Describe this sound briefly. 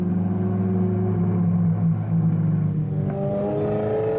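Supercar engines running at low revs as the cars roll slowly past, holding a steady low note.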